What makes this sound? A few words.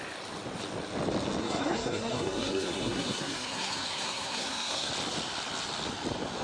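propeller aircraft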